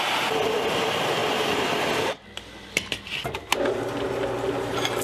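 Drill press bit grinding against the hardened leaf-spring steel of a knife tang, a loud harsh scraping that stops suddenly a little over two seconds in: the bit barely bites the hardened steel. A few sharp clicks follow, then the drill press motor runs steadily.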